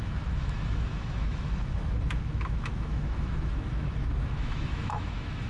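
Steady low rumble of wind buffeting the microphone, with a few light clicks from the old spark plug and its socket being handled: three about two seconds in and one near the end.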